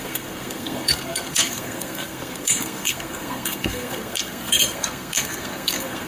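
Eating at a plate: a dozen or so irregular sharp clicks and taps of cutlery against the dish, with bites and chewing in between.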